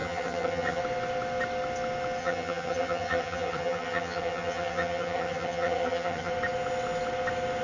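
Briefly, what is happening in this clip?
Tandon TM-362 MFM hard drive powering up.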